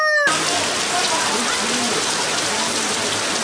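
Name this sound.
rooster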